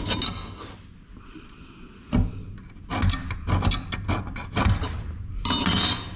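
Metal speed square clinking and knocking against a steel bar and the workbench several times, with a steel scribe scraping along the square as a line is marked, the longest scrape near the end.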